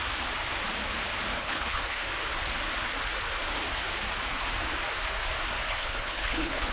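Steady hiss of falling water, even and unbroken, with a low rumble underneath.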